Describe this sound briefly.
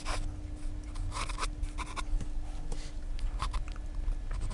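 Pencil graphite scratching across drawing paper in quick sketching strokes.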